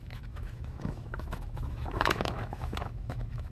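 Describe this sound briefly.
Pages of a picture book being turned and pressed flat by hand.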